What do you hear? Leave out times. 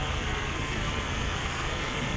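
Helicopter in steady cruise flight: continuous engine and rotor noise, heaviest in the low bass, with no change in level.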